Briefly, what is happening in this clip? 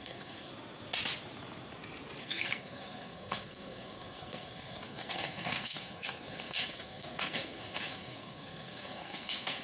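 Steady high insect drone.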